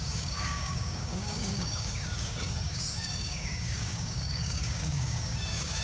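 Forest ambience: short trilling chirps of birds or insects repeating about every two seconds and a few faint whistled calls over a steady high hiss, with a continuous low rumble underneath.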